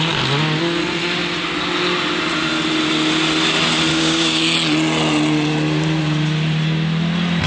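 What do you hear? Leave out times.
Rally car engine held at high revs through long slides, the revs dropping and climbing back a few times, with tyres squealing.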